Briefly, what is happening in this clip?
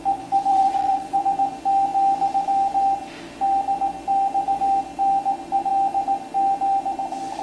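Morse code from ARRL station W1AW received on a shortwave radio: a single steady beep tone keyed on and off in dots and dashes over low radio noise. It is sending part of a DX bulletin, "425 DX News, DXNL, Contest Corral from QS…".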